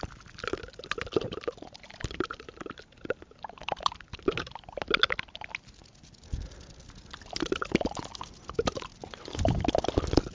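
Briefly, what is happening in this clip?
Fast, wet mouth sounds close to the microphone: tongue fluttering and fingers fluttering against the lips, a rapid run of clicks and smacks.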